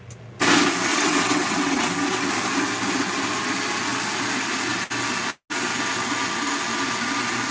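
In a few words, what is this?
blender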